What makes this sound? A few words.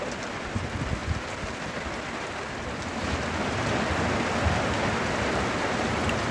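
rain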